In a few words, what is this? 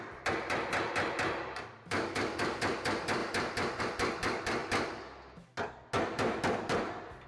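slapper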